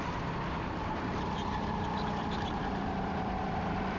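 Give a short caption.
Go-kart engine running hard at racing speed. Its pitch dips and climbs again several times as the kart brakes for corners and accelerates out of them.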